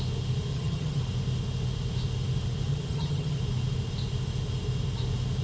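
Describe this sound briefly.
Dell PowerEdge T710 server running through its power-on start-up, its cooling fans giving a steady whirring hum.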